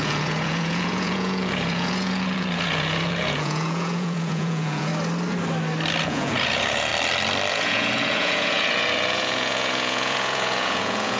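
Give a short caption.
Off-road 4x4's engine revving hard as it churns through deep mud. The engine note climbs, holds and drops again several times.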